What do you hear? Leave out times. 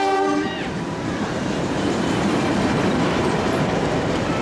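A heritage train's carriages and wagons rolling past on the track, giving a steady wheel and running-gear noise.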